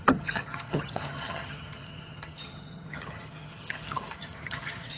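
Kayak paddle strokes in the water: splashing and dripping, with two sharper, louder strokes about a third of a second and a second in, then softer drips and splashes.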